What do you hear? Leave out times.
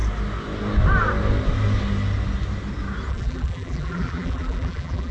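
Crows cawing.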